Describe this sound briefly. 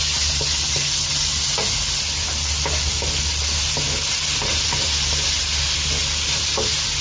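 Chicken wings, onion and garlic sizzling in oil in a non-stick wok, with scattered taps and scrapes as they are stirred.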